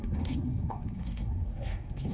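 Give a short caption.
Kitchen knife peeling a raw potato by hand: a run of short scraping strokes at an uneven pace, the blade shaving off the skin.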